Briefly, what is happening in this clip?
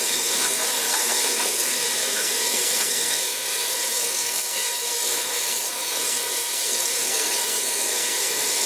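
Oxy-acetylene torch flame hissing steadily.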